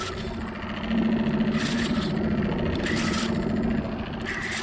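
Spinning reel cranked steadily, winding in line on a hooked fish: a low steady whir, with a short rasp repeating about every second and a half.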